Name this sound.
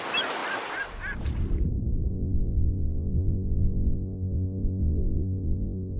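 ambience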